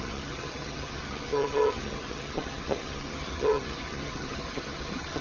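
Vehicle horn tooting two short beeps in quick succession, then one more beep a couple of seconds later, over the steady engine and road noise heard inside a moving car's cabin.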